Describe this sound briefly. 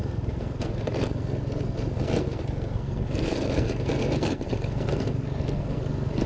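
Motorcycle engine running steadily while under way.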